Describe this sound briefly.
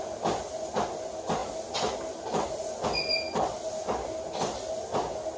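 Treadmill at a walking pace.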